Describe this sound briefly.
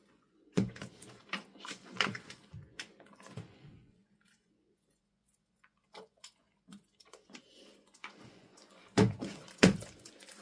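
Thick, wet slime being stirred and folded with a silicone spatula in a plastic bowl, making irregular sticky squelches and scrapes.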